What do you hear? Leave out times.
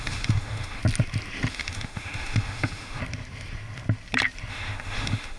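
Snowboard sliding and swishing through deep powder snow.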